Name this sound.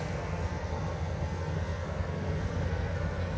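bulldozer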